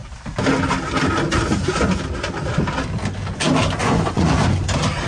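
Rustling and scraping as cables and insulation are pulled and handled through the bare sheet-metal channels of a van body, in irregular scuffs starting about half a second in, louder a little before four seconds.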